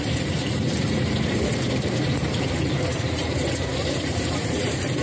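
Gas wok burner running steadily under a carbon-steel wok, with an egg sizzling in hot oil and a metal spatula scraping against the wok as the egg is broken up.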